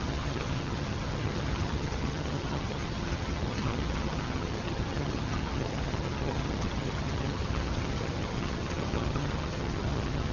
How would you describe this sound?
Created using a Rode NT1-A directed out of my window towards a small park in a city past midnight. Really quiet environment in general, but some cars were passing by eventually.
Rain, Ambient, Night, City